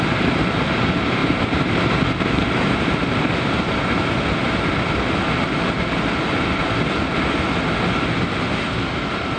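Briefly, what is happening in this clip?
Daelim Daystar 125cc motorcycle riding at cruising speed: the engine running under steady wind rush over the camera's microphone.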